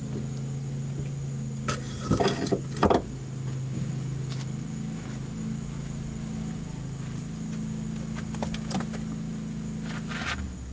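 Metal tools or car parts clanking and rattling as they are handled, a cluster of clatters about two seconds in and again near the end, over a steady low hum that stops shortly before the end.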